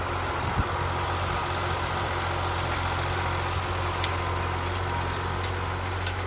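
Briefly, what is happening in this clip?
New Holland 65-56S tractor engine running steadily under load while it pulls a tine harrow, heard from a distance and fading slightly as the tractor moves away.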